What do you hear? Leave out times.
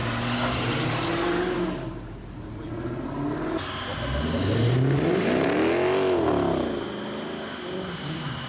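Car engines revving hard, the pitch rising and falling in repeated sweeps as cars spin their wheels on wet pavement.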